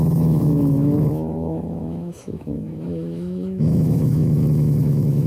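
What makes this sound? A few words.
dog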